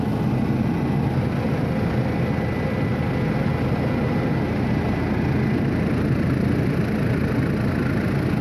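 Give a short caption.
Helicopter engine and rotor noise heard from inside the passenger cabin in flight.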